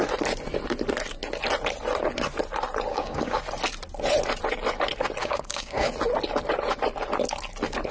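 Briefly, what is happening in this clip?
Close-miked eating: repeated crunching bites into crispy spicy fried chicken, with wet chewing between the crackles.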